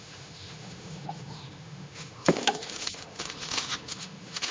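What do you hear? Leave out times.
Aluminium foil crinkling and rustling in several bursts as a tray of ribs is wrapped.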